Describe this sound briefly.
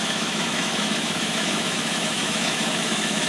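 Hydroseeding machine's engine and slurry pump running steadily while spraying.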